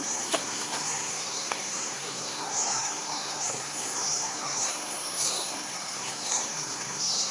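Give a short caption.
Outdoor forest ambience.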